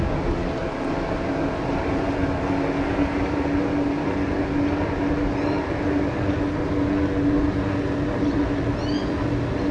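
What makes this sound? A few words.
electric bike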